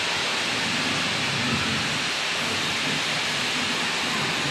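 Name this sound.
spark fountain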